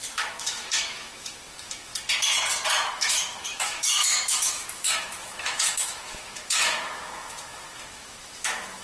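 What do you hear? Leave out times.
Eclectus parrot climbing about a metal wire cage and its toys.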